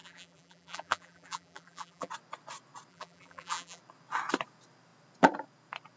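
Handling of a trading-card box and its card pack: a run of small irregular taps, clicks and rustles as the pack is worked out of the box, with a sharper knock about five and a half seconds in.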